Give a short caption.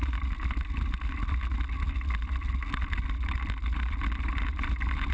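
Steady deep rumble and buffeting from a bicycle-mounted camera riding a gravel road: tyres rolling over loose stones and wind on the microphone.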